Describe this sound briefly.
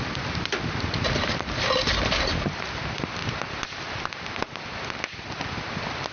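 Wood campfire crackling, with many sharp pops and snaps scattered throughout.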